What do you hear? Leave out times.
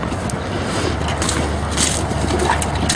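A long-handled tool knocking and prying at a laptop lying on the ground: a few light clicks and knocks.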